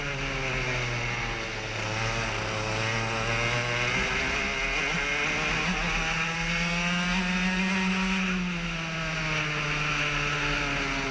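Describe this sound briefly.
Go-kart engine heard from onboard at racing speed, its revs climbing along the straights and dropping back for the corners several times over.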